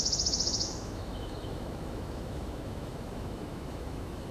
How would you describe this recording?
Le paysage sonore en sortant de la grotte de Banges, un pouillot siffleur en solo, grand corbeau, un peu de vent dans les feuillages et les bruits de la route des Bauges.